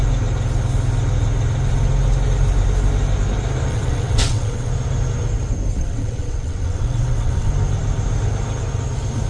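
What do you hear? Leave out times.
Caterpillar C13 inline-six diesel of a Sterling L9500 dump truck running as the truck is driven slowly, heard from inside the cab as a deep rumble. The rumble swells and eases a few times.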